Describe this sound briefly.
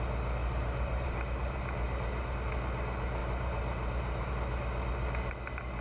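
Pipistrel Virus light aircraft's Rotax 912 four-cylinder engine and propeller running steadily.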